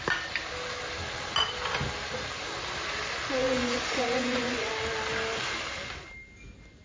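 Chopped vegetables and chicken sizzling in a hot wok, tipped in from a plate and stirred with a wooden spatula, with a few sharp taps of the spatula in the first two seconds. The sizzling cuts off suddenly about six seconds in.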